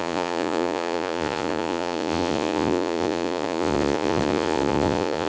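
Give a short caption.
Freight train passing close by: locomotive and empty stanchion wagons running steadily and loudly over the rails.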